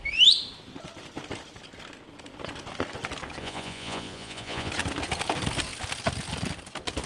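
A single short whistle rising sharply in pitch, the loudest sound. After it comes a steady rustling noise with scattered clicks.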